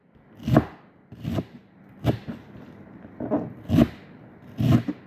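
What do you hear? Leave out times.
Chef's knife chopping parsley on a plastic cutting board.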